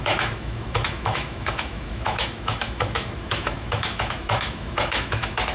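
Keys of a Pen+Gear 12-digit desktop calculator being pressed one after another, an uneven run of quiet plastic clicks about three a second, as a column of figures is added up.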